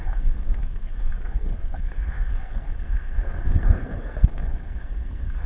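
Underwater sound picked up by a submerged camera in shallow sea: a steady low rumble of moving water with a few sharp clicks scattered through it.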